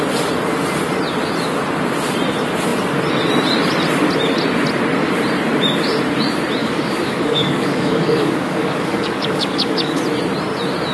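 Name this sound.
bird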